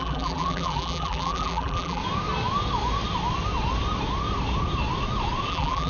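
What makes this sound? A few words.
siren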